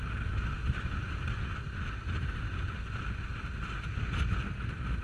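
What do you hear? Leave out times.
Motorcycle riding at highway speed.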